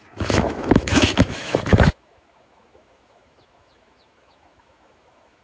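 Loud rustling and knocking of handling noise close to the microphone, about two seconds long, which cuts off abruptly. A very faint quiet background follows.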